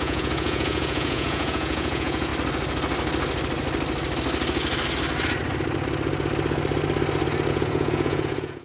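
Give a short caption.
Homemade engine-driven circular sawmill ripping a log of very hard wood lengthwise: the engine runs steadily under load while the blade cuts through with a continuous loud, rasping noise.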